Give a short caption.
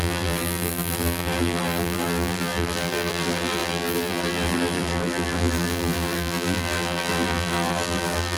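Freight train tank cars rolling past close by at steady speed: continuous rumble and rattle of steel wheels on rail, with clickety-clack from the trucks and a thin steady squeal above it.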